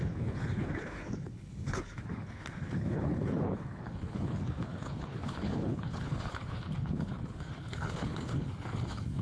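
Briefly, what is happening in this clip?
Mountain bike descending a dirt and gravel trail at speed, heard from an action camera on the rider: a steady rush of wind on the microphone over tyre rumble, with sharp knocks and rattles as the bike hits bumps.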